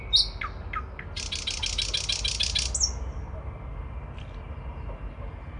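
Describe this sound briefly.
Nightingale singing in separate phrases with pauses between them: runs of repeated piping notes, short whistles and dry, rapid rattling trills, over a low steady rumble.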